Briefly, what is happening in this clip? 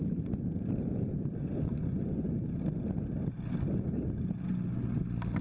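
Steady wind rumble on the microphone of a camera riding on a moving folding bike, mixed with road rumble from the tyres on concrete, with scattered light clicks and rattles.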